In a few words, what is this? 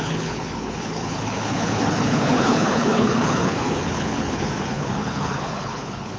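vehicle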